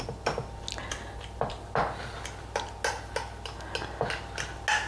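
Irregular clicks and taps of a utensil against a glass dish as soft cottage cheese is mashed and mixed, a few knocks a second with two louder ones near the middle and near the end.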